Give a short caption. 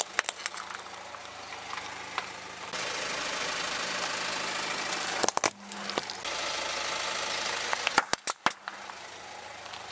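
Plastic toys cracking and crunching under a slowly rolling car tyre, in three short bursts of sharp snaps.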